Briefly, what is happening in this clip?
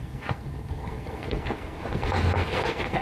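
Handling of a cardboard motherboard box and its contents: rustling, scraping and knocks of cardboard.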